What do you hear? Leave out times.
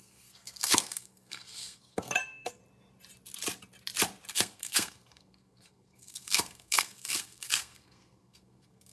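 Cleaver chopping on a wooden cutting board, mincing water chestnuts.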